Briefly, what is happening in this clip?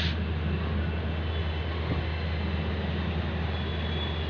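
Handling noise from a phone held against a puppy's fur.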